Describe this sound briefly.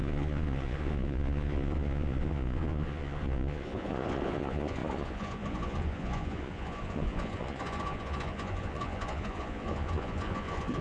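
Vehicle engine and tyres heard from inside the cab, driving on beach sand.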